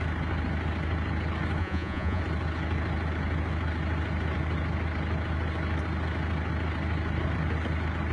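Truck engine idling: a steady low hum with no change in pitch or loudness.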